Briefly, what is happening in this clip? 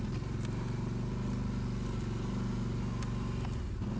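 Kawasaki Brute Force 750 ATV's V-twin engine running steadily under way, its pitch shifting slightly with the throttle, with a few brief knocks.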